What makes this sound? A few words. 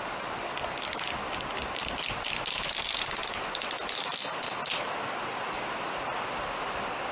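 sandpaper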